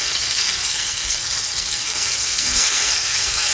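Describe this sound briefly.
Chicken wings sizzling on a gas grill's grates, a steady hiss.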